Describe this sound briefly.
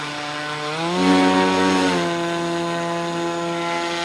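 Homemade RC airboat's NTM PropDrive 50-60 brushless outrunner motor driving an APC 7x8 air propeller.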